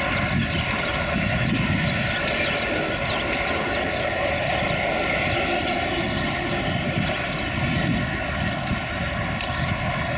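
Freight train rolling away along the track: a steady drone from the 060-DA diesel-electric locomotive hauling it, over a low rumble of the wagons' wheels, with a few faint clicks near the end.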